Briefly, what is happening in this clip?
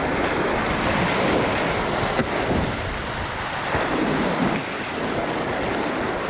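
Whitewater of a small upland river in spate rushing and churning around a kayak running its rapids, with wind buffeting the microphone.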